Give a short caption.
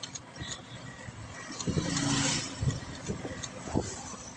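Road traffic heard from a moving bicycle, with wind buffeting the microphone in uneven low thumps.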